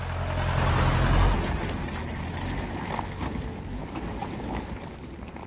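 Mahindra off-road jeep engines working through deep mud. For the first second and a half a jeep's engine runs low and heavy, climbing in level; after a cut a Mahindra Thar's engine is quieter and its tyres slop and squelch through muddy ruts, fading slowly.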